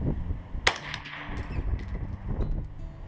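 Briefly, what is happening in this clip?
Two sharp suppressed shots from a Smith & Wesson M&P15 AR-15 rifle.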